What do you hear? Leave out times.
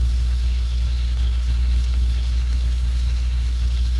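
Steady electrical mains hum.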